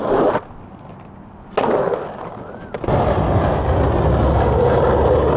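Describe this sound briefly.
Skateboard wheels rolling on rough concrete and asphalt in several short runs.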